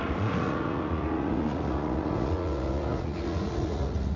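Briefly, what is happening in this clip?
Fox-body Ford Mustang 5.0 V8 drag cars revving and launching down the strip, their engines rising and falling in pitch as they go through the gears.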